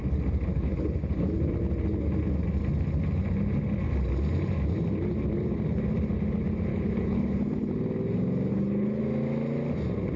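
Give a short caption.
A modified race car's engine idling loudly, heard from inside the cockpit.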